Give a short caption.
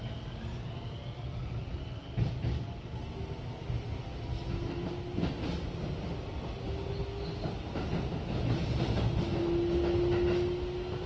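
Keio 7000 series electric train pulling away and gathering speed, heard inside the car.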